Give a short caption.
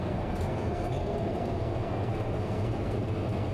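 Interior sound of a Scania K230UB rear-engined double-decker bus cruising, heard from the upper deck: a steady drone of engine and drivetrain with road noise, a faint whine that drifts a little in pitch, and light cabin rattles.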